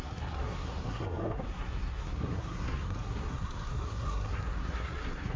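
Yamaha R15 V3 motorcycle running while being ridden, under a heavy, steady wind rumble on the microphone.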